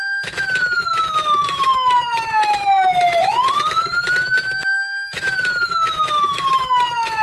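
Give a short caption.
Police siren wailing in slow cycles.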